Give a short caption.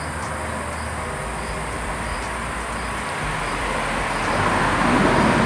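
Insects, crickets, chirping in an even repeating pulse over a steady high buzz.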